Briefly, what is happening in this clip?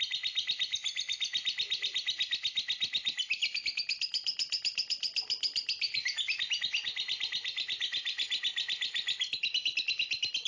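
Lovebird giving its long 'ngekek' chattering trill. A few separate shrill chirps come first.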